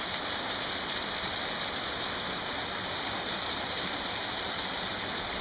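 A small waterfall and stream cascade pouring over boulders into a rocky pool, making a steady rushing splash.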